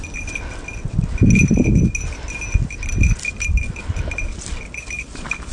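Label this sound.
shotgun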